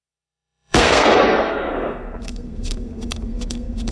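A sudden loud bang breaks a dead silence about a second in, its noisy crash dying away over about a second. A steady hum remains, with a series of sharp clicks about two or three a second.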